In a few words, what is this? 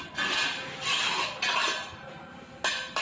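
metal tools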